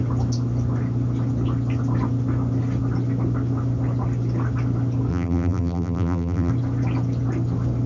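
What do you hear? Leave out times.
Aquarium equipment running.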